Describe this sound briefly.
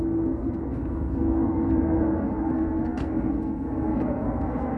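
Wall-mounted evaporative cooler's fan and motor running.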